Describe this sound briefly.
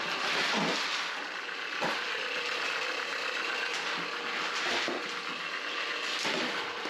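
Motorized drain-cleaning machine running steadily, its spinning cable rattling and knocking in the drain line as it works through a grease clog in a kitchen sink drain.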